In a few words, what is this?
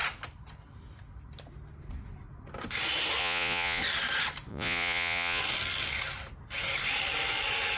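electric screwdriver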